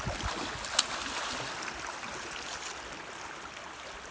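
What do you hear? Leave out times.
Kenai River current flowing and lapping, a steady rush of water.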